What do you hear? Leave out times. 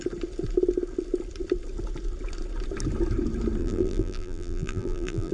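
Muffled underwater noise heard through a waterproof camera housing: a steady water rush and gurgle, with scattered sharp clicks.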